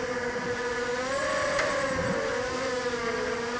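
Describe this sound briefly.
Brushless motors and KingKong 5040 propellers of a ZMR250 racing quadcopter on a 4S battery, heard through its onboard camera: a steady high whine with overtones that rises and dips slightly with throttle changes.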